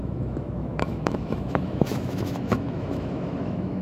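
About half a dozen light clicks and taps in the middle, from someone moving about while holding a phone, over a steady low hum.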